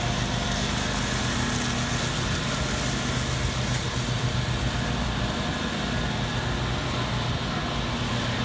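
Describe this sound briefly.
Exmark Vantage stand-on mower's engine running steadily, its blades spinning as it mulches dry leaves on asphalt.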